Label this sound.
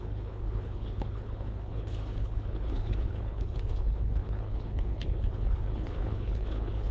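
seaplane engine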